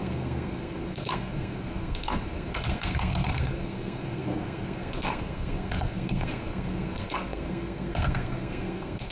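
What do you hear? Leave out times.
Computer keyboard typing, faint, with keystrokes coming in short irregular runs and pauses between them.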